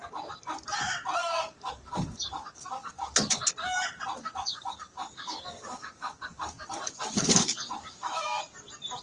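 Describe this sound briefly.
A flock of domestic pigeons calling continuously in a loft, a steady run of short, overlapping coos and clucking notes.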